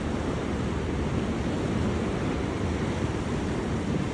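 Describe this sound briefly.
Steady rushing of a flood-swollen river's fast, churning water.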